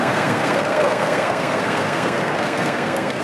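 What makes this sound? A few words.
crowd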